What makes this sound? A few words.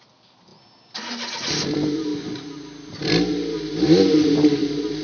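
car exhaust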